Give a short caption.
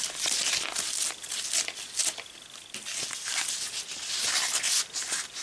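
Soft fabric doll boots with satin ribbons handled close to the microphone.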